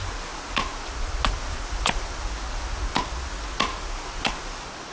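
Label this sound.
axe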